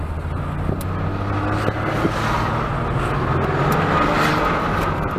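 Car engine running steadily while driving, heard from inside the cabin, with road noise.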